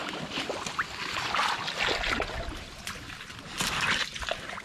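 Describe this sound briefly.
Shallow water sloshing and splashing in irregular bursts as a person wades through flooded mangrove mud and reaches into the water.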